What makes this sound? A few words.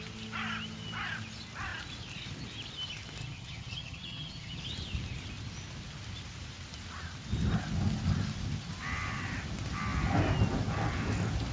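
thunderstorm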